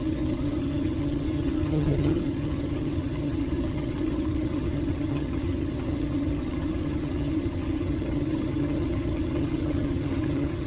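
Steady low electrical hum of a kitchen appliance running at the stove while a saucepan of instant noodles cooks.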